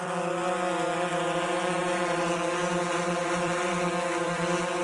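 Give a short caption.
Small quadcopter drone's propellers whining steadily as it hovers close by: a constant hum of several fixed tones over a rushing hiss, shifting slightly as the drone moves.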